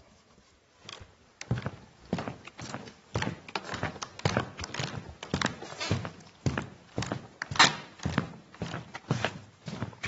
Sound effects > Human sounds and actions
Footsteps on a wooden floor in the "Paranthoën" big room of the Logelloù artistic center, Penvénan, Bretagne. Faster pace, heavy leather shoes. Mono recording, MKH50 / Zoom F8.
feet, footsteps, logellou, parquet, shoes, steps, walk, walking, wood, wooden-floor